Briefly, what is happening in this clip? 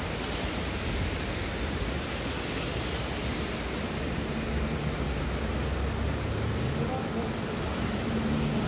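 Heavy rain pouring onto a paved street and sidewalk, a steady hiss, with cars driving past through the water on the wet road.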